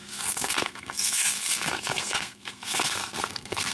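Plastic blister packaging with a cardboard backing crinkling and crackling in irregular bursts as hands work at opening it.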